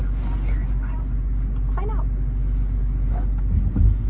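Steady low rumble of a car heard from inside the cabin, with a few faint words of speech about two seconds in.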